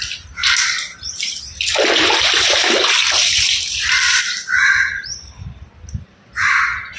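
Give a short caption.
Water splashing and sloshing in irregular bursts as goat intestines are rinsed and squeezed out by hand, with wet spattering onto the floor.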